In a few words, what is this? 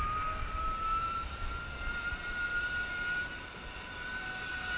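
zipline trolley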